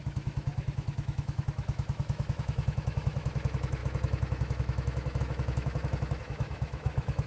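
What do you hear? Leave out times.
AJS single-cylinder motorcycle engine running with an even, pulsing beat.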